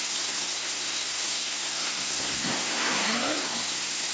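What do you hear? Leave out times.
A steady, loud hiss.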